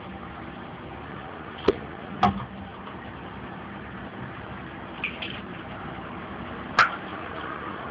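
Sharp clacks of a plastic bottle and small fuel containers being handled and set down on a wooden table: two knocks about one and a half seconds in, a couple of faint taps later, and a loud one near the end, over a steady background hiss.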